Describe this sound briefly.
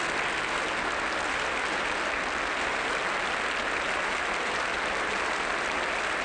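Theatre audience applauding steadily.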